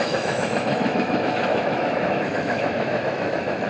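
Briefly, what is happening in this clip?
Freight cars of a CSX work train rolling past, their wheels clattering rhythmically over the rail joints.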